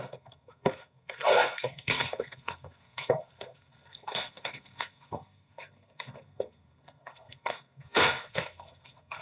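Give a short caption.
A cardboard hockey-card blaster box being torn open and its packs handled: irregular tearing and rustling of cardboard and wrappers.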